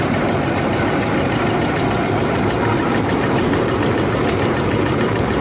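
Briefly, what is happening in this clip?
Tissue-folding machine running steadily, its rollers and folding mechanism clattering in a fast, even rhythm.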